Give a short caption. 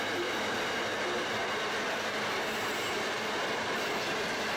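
Grain train's hopper wagons rolling past on the track: a steady running noise of wheels on rail, with a few steady high-pitched tones held over it.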